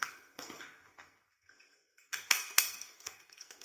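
Small clicks and taps of a plastic lip gloss tube and its cardboard packaging being handled and unpacked by hand. The two sharpest clicks come about two and a half seconds in.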